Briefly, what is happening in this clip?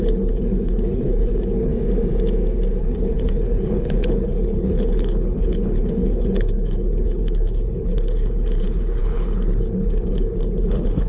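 Steady wind buffeting on a bike-mounted camera's microphone while cycling at speed, mixed with tyre noise on asphalt. Scattered small clicks and rattles from the bicycle and its mount.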